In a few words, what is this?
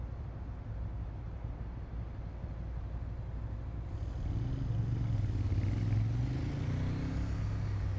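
road traffic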